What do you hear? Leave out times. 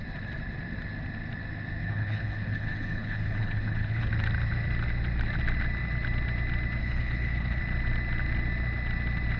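Motorcycle engine running steadily under way, with a steady high whine over it and scattered light ticks.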